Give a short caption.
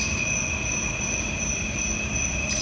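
Night insects, crickets among them, calling in a steady chorus, heard as two continuous high trilling tones.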